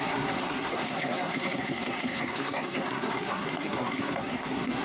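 Steam traction engine working, its chimney exhaust beating in a quick, even rhythm of chuffs over the clatter of its motion.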